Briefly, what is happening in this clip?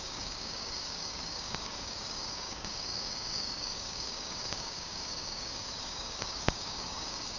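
High-voltage circuit of a ZVS driver, flyback transformer and spark gap running: a steady high-pitched hiss with a few sharp clicks scattered through it.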